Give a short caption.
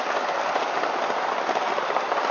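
Model train rolling past on metal track: a fast, dense clatter of wheels over the rails.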